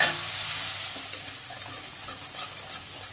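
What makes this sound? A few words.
frying and stirring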